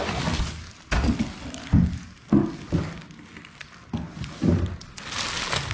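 Clear plastic wrapping crinkling around a bag as it is lifted out of a cardboard box, with about six dull thumps from the handling.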